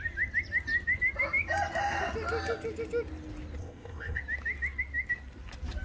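Chickens calling: two runs of quick, rising chirped notes about four seconds apart, with a short series of lower clucks between them.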